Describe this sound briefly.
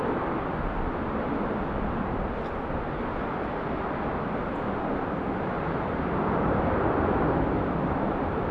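Jet airliner engine noise, a steady loud rushing roar that swells a little now and then, with wind buffeting the microphone.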